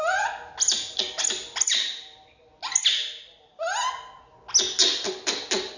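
Baby macaque screaming in repeated bursts of short, shrill, rising squeals, with brief pauses between bursts.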